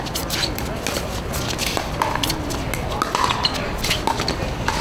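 Pickleball paddles striking a hard plastic ball in a fast rally: sharp pops at an irregular pace of roughly one or two a second, some louder and some fainter, with faint voices behind.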